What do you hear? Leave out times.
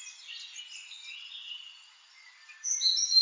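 Wild birds chirping and calling.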